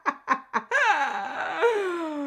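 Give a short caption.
A woman laughing hard.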